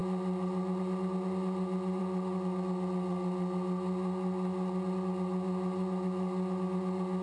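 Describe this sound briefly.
RC multirotor's electric motors and propellers running with a loud, steady whine as it flies low.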